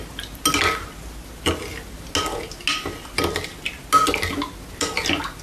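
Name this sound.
spoon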